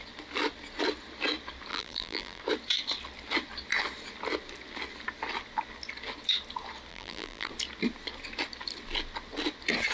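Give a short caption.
Eating by hand: fingers mixing rice with egg curry on a plate and chewing, a steady run of short, irregular wet clicks and smacks.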